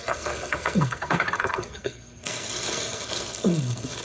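A quick run of light clicks and taps, then a clear plastic bag rustling and crinkling as it is handled from about two and a half seconds in.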